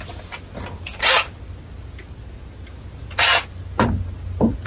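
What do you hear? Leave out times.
Cordless drill/driver driving a screw into the treadmill console frame: a click and a few separate scrapes.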